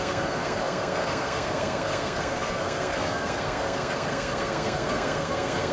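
Steady mechanical drone: an even rushing noise with a constant hum, holding one level throughout.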